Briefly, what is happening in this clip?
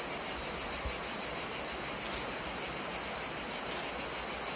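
A steady, high-pitched insect chorus over a faint outdoor hiss.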